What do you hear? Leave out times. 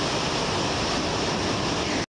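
Ocean surf breaking on a beach.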